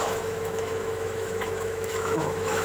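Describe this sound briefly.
Spoon stirring a thick spinach and mutton curry in an aluminium pressure-cooker pot, with a few soft scrapes and knocks over a steady hum.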